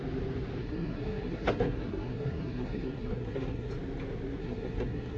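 Hard plastic clicks from a roof-fan surround being handled and fitted by hand: two sharp clicks about one and a half seconds in, then a few lighter ticks, over a steady mechanical hum.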